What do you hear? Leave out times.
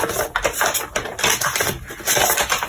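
A sheet of paper being accordion-folded and creased by hand on a tabletop: faint, irregular crinkles and light taps.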